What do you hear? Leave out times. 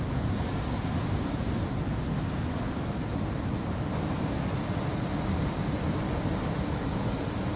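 Long metro-station escalator running steadily: a continuous low rumble from its moving steps and drive, with a faint thin high tone above it.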